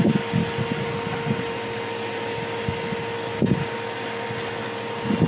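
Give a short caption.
A steady motor hum with a constant whine over a low hiss.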